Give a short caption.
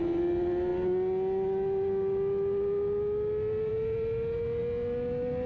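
Middleweight supersport motorcycle engine heard onboard at racing speed: the revs climb steadily.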